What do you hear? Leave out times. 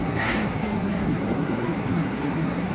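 Steady low rumble of a ducted air-conditioning system running, with a few faint clicks.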